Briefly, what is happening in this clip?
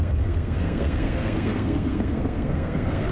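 Double-stack intermodal freight train's container-loaded well cars rolling past close by: a loud, steady rumble of steel wheels on rail.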